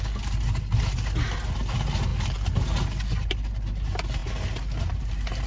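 Steady low engine hum inside a car's cabin while water is drunk from a plastic bottle, with a few short clicks.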